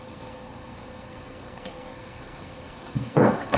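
A light click about halfway through, then a short cluster of knocks and rubbing near the end as a disassembled smartphone and its screen assembly are handled with a metal pry tool on a wooden table.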